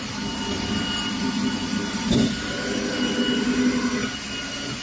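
CNC milling machine with a disc-type automatic tool changer running during a tool change: a steady mechanical hum with thin whining tones from its motors, and one sharp clack a little over two seconds in.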